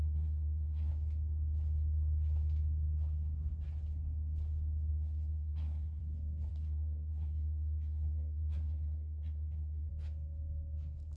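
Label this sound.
footsteps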